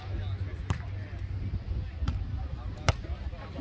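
Beach volleyball being struck by players' hands and forearms during a rally: five sharp slaps of the ball at uneven intervals, the loudest two in the second half.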